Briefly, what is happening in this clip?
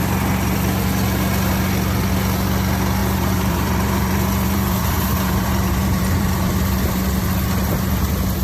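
Mitsubishi combine harvester running steadily while it cuts standing rice, its engine and harvesting machinery giving a constant loud drone.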